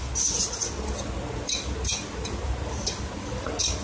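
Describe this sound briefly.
Light clicks and rubbing of a plastic 12 cm cooling fan being handled while unpowered, fingers brushing and knocking its blades and frame.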